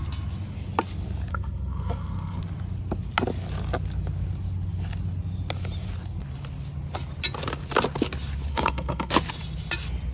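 Wooden spatula stirring and scraping sticky bread dough in a stainless steel bowl, with soft scattered ticks. A handful of sharper clicks and taps come about two-thirds of the way through. A steady low rumble sits underneath throughout.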